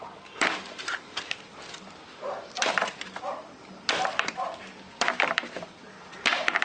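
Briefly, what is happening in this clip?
Spring-steel bolo machete chopping into tree branches.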